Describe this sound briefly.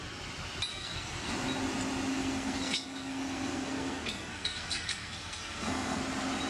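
M88A2 Hercules recovery vehicle's diesel engine running as it is guided into position, with the heavy hoist chain hanging from its boom clinking as it sways.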